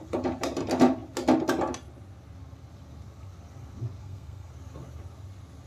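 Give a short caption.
Steel ladle scraping and stirring a thick vegetable mixture in a metal kadhai, in quick repeated strokes.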